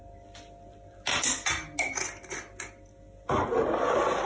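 Spoon and spice jars being handled at a cooking pot: a few light clinks of a metal spoon against the pot, then a sharp knock about three and a half seconds in, followed by a second of clattering as things are set down on the counter.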